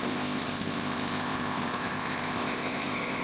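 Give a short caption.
Four-stroke glow engines of a large RC Cessna 337 Skymaster model (a push-pull twin) running on the ground.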